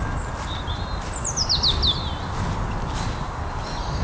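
A small bird chirping: a quick run of about five high notes, each falling in pitch, a little over a second in, with a few single chirps before it, over a low steady rumble.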